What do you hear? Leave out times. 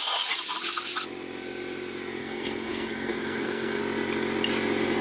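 A few short blasts of compressed air hissing.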